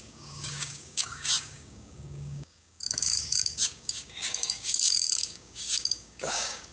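Spinning fishing reel being worked by hand, its mechanism ratcheting in short bursts of clicking from about halfway through.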